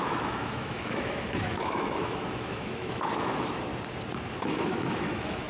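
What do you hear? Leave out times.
Tennis rally on an indoor hard court.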